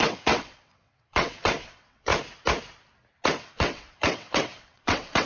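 Rapid pistol fire from a Deep River Customs competition handgun: about seventeen sharp shots in quick pairs and runs of three or four, with short gaps between strings.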